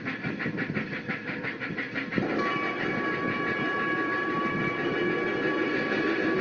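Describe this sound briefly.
Toy train running on its track, with a fast, even rhythmic clatter.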